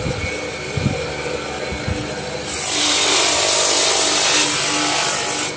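Electric drum sander motor running steadily, with a loud gritty hiss from about two and a half seconds in until shortly before the end as the bow limb is pressed against the spinning sanding sleeve. There are a few soft knocks in the quieter first part.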